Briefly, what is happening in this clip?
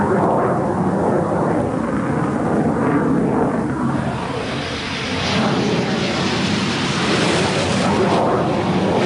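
Jet aircraft in flight: continuous engine noise that swells and eases a few times.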